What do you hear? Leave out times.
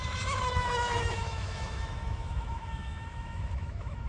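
Electric RC mono-hull speedboat running flat out across a pond.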